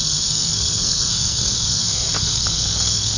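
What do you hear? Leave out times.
Steady high-pitched drone of an insect chorus.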